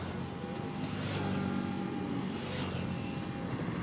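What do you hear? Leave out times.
Long passenger train of stainless-steel coaches rolling past on the tracks below and drawing away, a steady rumble with wheel clatter and short recurring high tones.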